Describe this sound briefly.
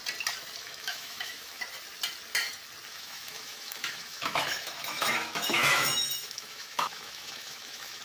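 Masala paste frying and sizzling in hot mustard oil in an aluminium kadai, with metal utensils scraping and clinking against the pan and bowl.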